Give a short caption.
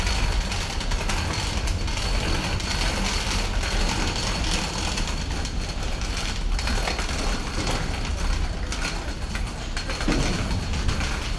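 Steady low mechanical rumble with a thin, constant high whine from the machinery around a parked airliner at the boarding bridge.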